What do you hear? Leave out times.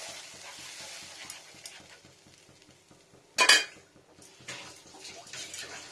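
Mustard-poppy paste being poured into a frying pan of simmering liquid.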